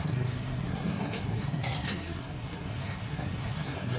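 Metal cooking utensils clinking against a flat roti griddle a few times, most sharply about two seconds in, over a steady low rumble.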